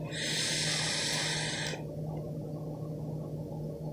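A long draw on an e-cigarette: a brief puff, then about a second and a half of airy hiss as air is pulled through the device on the inhale. After that only a steady low hum remains.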